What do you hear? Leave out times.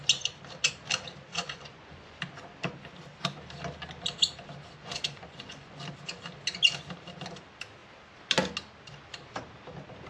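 Irregular metal clicks and knocks from a GM SI-series alternator's housing being handled and turned in the hands.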